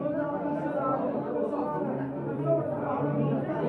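Several people talking at once: overlapping chatter of a small gathering, with no one voice standing out.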